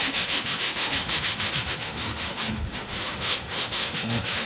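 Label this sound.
paintbrush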